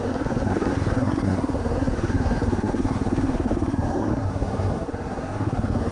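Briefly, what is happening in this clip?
Suzuki DR650's single-cylinder four-stroke engine running steadily as the motorcycle is ridden.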